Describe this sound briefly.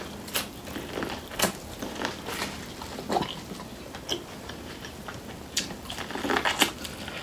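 A person biting kernels off a cob of boiled corn and chewing, making many short, irregular mouth clicks.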